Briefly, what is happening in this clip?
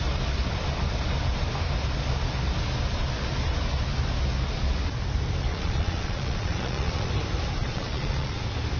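Heavy rain falling steadily, with the low rumble of a car driving through floodwater on the road, its wheels pushing and splashing the water.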